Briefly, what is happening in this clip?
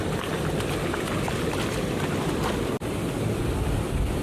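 Steady rushing outdoor noise with scattered small splashes and taps, as feet wade through shallow muddy water.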